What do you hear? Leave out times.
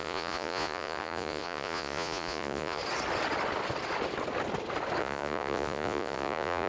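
Bass boat running at speed across choppy water: outboard motor running under a steady loud rush of wind over the microphone, with the hull slapping through the whitecaps.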